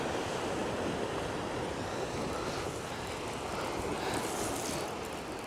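Small waves breaking and washing up a shingle beach, with wind blowing over the microphone: a steady rushing hiss that swells briefly about four seconds in.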